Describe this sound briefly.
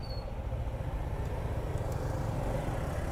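Motorcycle engine running at low speed in slow, stop-and-go road traffic, a steady rumble with surrounding vehicle noise.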